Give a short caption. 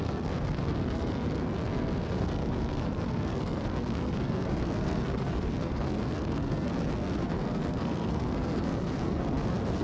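Riding noise from a BMW S1000XR motorcycle's inline-four engine under steady wind rush on the microphone. The sound holds even and level throughout, with no revving or gear changes standing out.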